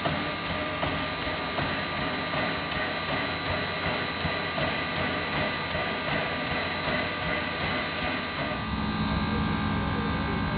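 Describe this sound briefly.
Steam locomotive No. 1702, a 2-8-0, venting steam at a standstill.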